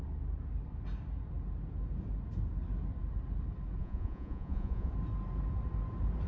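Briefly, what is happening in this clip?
Qube diesel-electric freight locomotive approaching, its low engine rumble growing steadily louder as it nears.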